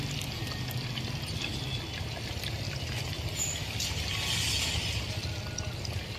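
Duck pieces deep-frying in a large pot of hot oil: steady sizzling and bubbling with small crackles over a low hum, the sizzle swelling louder about four to five seconds in.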